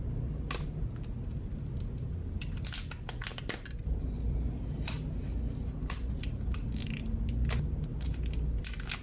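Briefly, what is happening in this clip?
Close-up crinkling, rustling and tearing of the thin plastic film wrapped around washi tape rolls as fingers peel it off, with many sharp fingernail clicks and taps on the rolls.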